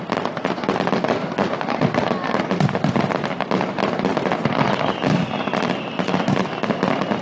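Fireworks display: aerial shells bursting and low fountain or comet effects firing, giving a dense, irregular run of bangs and crackles, several a second.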